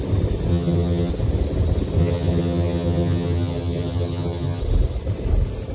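Wind buffeting the microphone: a loud, uneven low rumble that rises and falls without any steady tone.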